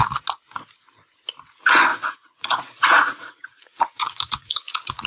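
A few computer mouse clicks just after the start, two short soft rustling noises in the middle, then a quick run of light keyboard key taps near the end.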